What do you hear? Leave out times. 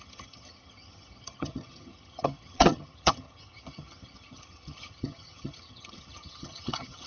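A cleaver chopping through raw chicken on a wooden chopping block, amid quieter knife and handling knocks. The sharpest chops come just past the two-thirds mark.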